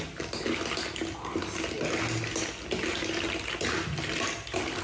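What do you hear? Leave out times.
Snail shells clattering against each other and the pot as they are stirred with a wooden spatula, a dense run of irregular clicks and knocks, with a steady low hum underneath.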